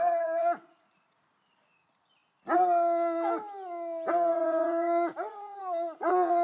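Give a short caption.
Gascon-Saintongeois scenthound baying on wild boar.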